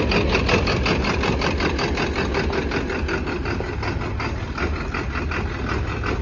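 Turbocharged engine of a custom hot-rod Ford tractor idling as the tractor rolls slowly along, with a steady, even pulse of several beats a second.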